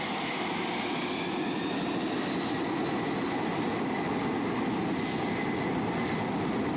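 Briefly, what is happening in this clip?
The three Pratt & Whitney PW4000 turbofans of a McDonnell Douglas MD-11F freighter run steadily with a whine.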